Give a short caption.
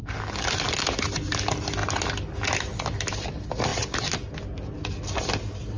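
Foil sauce sachets and meal-kit packaging crinkling and rustling in the hands in irregular bursts.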